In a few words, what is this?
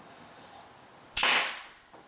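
staple gun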